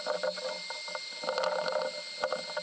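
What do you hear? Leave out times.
Shop vacuum running with a steady high whine as its hose is held to the metal wrench handle.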